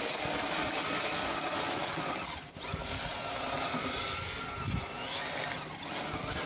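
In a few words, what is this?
RC car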